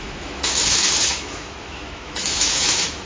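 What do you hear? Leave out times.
Stick welder tack-welding steel motorcycle sprockets together.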